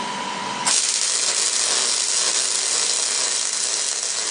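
MIG welding arc struck about a second in, then crackling and sizzling steadily as the bead is laid.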